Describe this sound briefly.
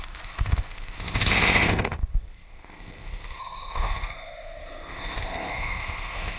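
Muffled underwater gurgling and sloshing heard through a submerged GoPro, with a few dull knocks.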